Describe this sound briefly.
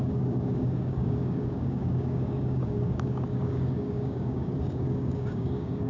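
Steady mechanical hum of a refrigerated supermarket display case, with a few faint ticks.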